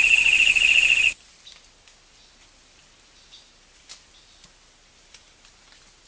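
A loud, steady, high-pitched buzz with a fast ripple that cuts off abruptly about one and a half seconds in. After that there are only faint, scattered ticks and rustles in dry leaf litter, where tinamous are foraging.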